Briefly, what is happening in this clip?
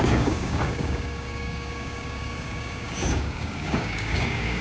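Mack LR McNeilus rear-loader garbage truck running at the curb while recycling carts are tipped into its rear hopper.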